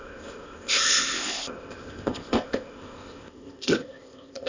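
Dry rice scooped from a glass jar and poured from a measuring cup into a rice cooker's inner pot: a hiss of grains lasting under a second, then a few light taps of the cup. Later come two sharper clicks of a glass storage bowl being handled.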